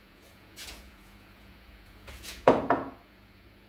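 Kitchen handling as miso is spooned into a food processor's plastic bowl: a soft rustle, then a sharp knock about two-thirds of the way through, with a smaller knock right after, over a faint steady hum.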